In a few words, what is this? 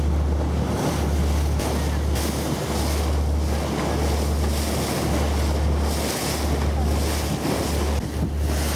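wind noise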